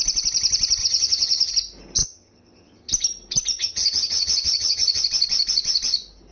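Male olive-backed sunbird (sogon) singing loudly: two rapid, high trills of about two seconds each, with a few single sharp chirps in the gap between them.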